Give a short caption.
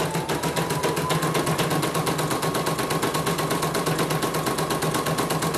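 CNY portable embroidery machine stitching a test design, its needle bar running in a rapid, even rhythm over a steady motor whine that sags briefly a couple of times. This is a test run after repair, with the thread running without breaking.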